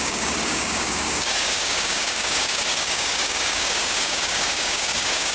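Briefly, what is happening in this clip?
Iron ore washing plant running: a steady, loud rushing hiss of water sprays and wet ore tumbling over a screen below the scrubber drum.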